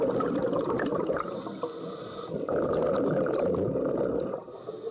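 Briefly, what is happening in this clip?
Scuba diver breathing through a regulator underwater.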